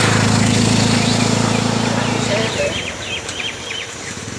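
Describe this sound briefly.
A motor vehicle passes close by.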